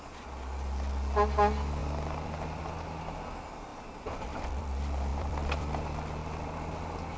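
Engine and road drone inside a moving car, dipping briefly twice as the car picks up speed. About a second in there are two quick toots of a car horn.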